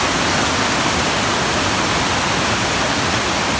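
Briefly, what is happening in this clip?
Mountain river rushing over rocks in whitewater rapids: a steady, even rushing of water that does not change.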